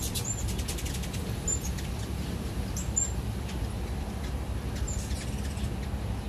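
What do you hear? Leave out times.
Hummingbirds at nectar feeders giving short, very high, squeaky chip calls scattered throughout, with brief whirs of wings as they dart past, over a steady low rumble.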